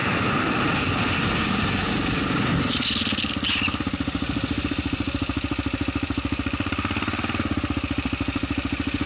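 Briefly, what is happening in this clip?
Kawasaki KLR650's single-cylinder four-stroke, fitted with a 42 mm Mikuni flat-slide carburettor, running under way, with wind noise over the microphone.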